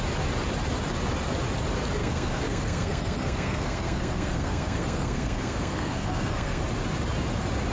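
A waterfall plunging into a pool: a steady, even rush of falling water with no breaks.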